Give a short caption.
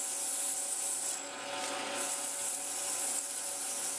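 Metal lathe running with a steady multi-toned whine while a strip of abrasive cloth is pressed against the rim of a spinning model steam engine flywheel, giving a steady hiss of abrasive rubbing.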